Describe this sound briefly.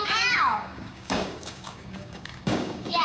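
Children's voices, including high squealing calls, with a few separate sharp thuds as an Orbeez-filled balloon is hit and lands on a concrete driveway.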